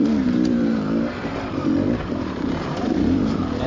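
Dirt bike engine running under the rider's throttle, its note rising and falling several times as it is revved and eased off.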